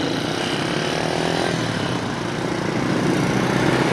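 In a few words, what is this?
engine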